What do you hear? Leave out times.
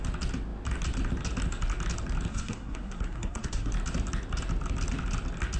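Fast, continuous typing on a Royal Kludge RK71 mechanical keyboard with Outemu Red linear switches: a dense, steady stream of key presses with no pauses.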